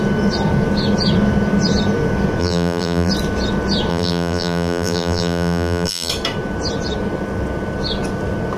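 Small birds chirping again and again in the background over a faint steady high whine. About five and a half seconds in comes one sharp clatter of a kitchen utensil against the stainless steel pot.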